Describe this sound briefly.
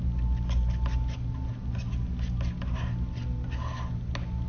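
Metal palette knife scraping and smearing thick oil paint on a painting board in short, irregular strokes, over a steady low hum.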